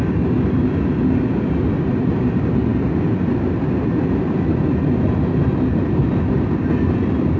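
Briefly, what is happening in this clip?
Freight train cars rolling past close by.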